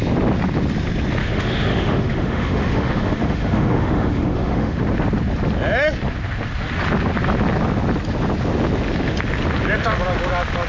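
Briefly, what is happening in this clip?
Heavy wind buffeting the microphone of a mountain bike rolling downhill, over the steady rumble of knobby tyres on loose gravel.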